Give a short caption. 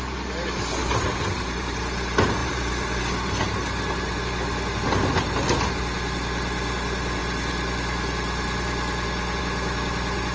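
Labrie Expert side-loader garbage truck idling steadily on its diesel engine while its cart tippers flip wheeled plastic trash carts into the hopper. Carts clatter and thump against the tipper and the body, with two sharp knocks in the later part.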